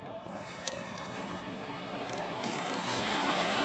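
A fuel tanker truck driving past on the bridge, its road noise growing steadily louder toward the end.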